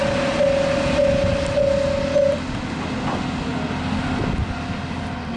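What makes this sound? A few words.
crossing bell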